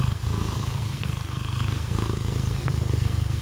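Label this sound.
cat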